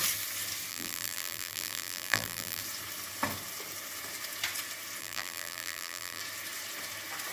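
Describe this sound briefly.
Diced beef and green bell peppers frying in oil in a stainless steel pot: a steady sizzle.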